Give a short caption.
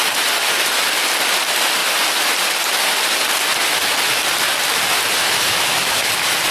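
Heavy summer downpour falling steadily through a weeping willow: a dense, even hiss of rain.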